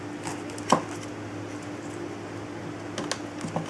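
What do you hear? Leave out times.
Clear plastic dust bin and filter of a Dyson DC25 upright vacuum being handled: a series of sharp plastic clicks and knocks.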